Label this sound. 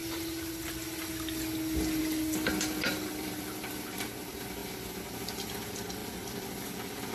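water tap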